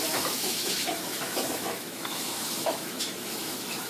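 Kitchen sink sprayer spraying water onto a puppy in a stainless steel sink: a steady hiss of water, with a few small knocks and taps.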